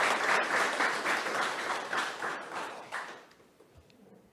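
Audience applauding, dying away about three seconds in.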